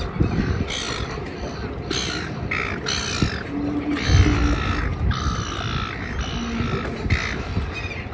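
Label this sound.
bird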